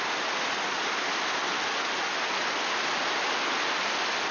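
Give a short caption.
River rapids: fast water rushing and churning over rocks, a steady loud rush.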